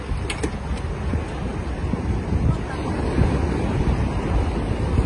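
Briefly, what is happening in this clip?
Surf breaking and washing in the shallows around a grounded sailboat's hull, with wind buffeting the microphone.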